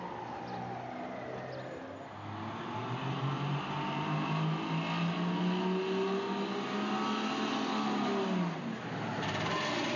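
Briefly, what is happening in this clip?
Fire truck siren wailing up and down.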